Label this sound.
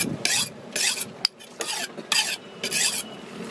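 hacksaw blade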